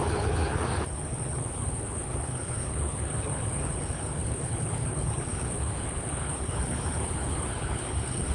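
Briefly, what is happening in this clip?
Jet engine noise at an airfield, a steady low rumble.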